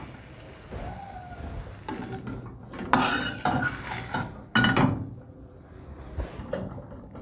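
Kitchen utensil clinking and scraping against a frying pan and a ceramic bowl as seared chicken pieces are lifted out of the pan into the bowl. There are a few short clatters, the loudest about three seconds in.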